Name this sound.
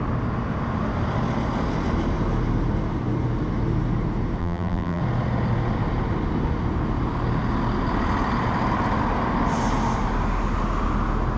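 diesel train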